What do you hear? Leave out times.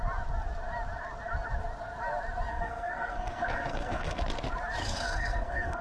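A large flock of snow geese calling overhead: a dense, unbroken chorus of many short overlapping honks.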